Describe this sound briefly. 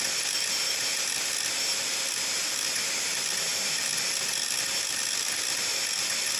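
Seagate Medalist 8630 (ST38630A) hard drive running with its cover off: the head actuator arm seeks back and forth very rapidly, a fast continuous chatter of clicks over the steady whine of the spinning platters. The seeking is driven by several large files being written to many different parts of the disk at once.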